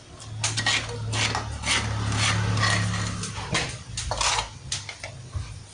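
A plastic spatula scraping and knocking ground spice paste out of a mortar into a plastic mixing bowl: a run of short scrapes and clicks. A low hum sounds underneath for a few seconds.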